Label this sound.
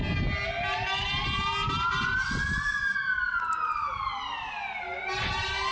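fire engine siren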